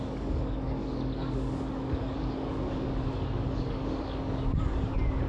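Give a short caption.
Wind noise on the microphone and a steady low machine hum while the booster ride stands still at the top, with faint bird chirps.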